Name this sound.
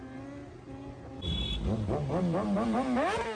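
motorcycle engine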